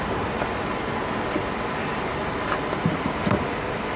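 Tesla Supercharger connector pushed into a Model 3's charge port, seating with one sharp click about three and a half seconds in, over a steady background hiss.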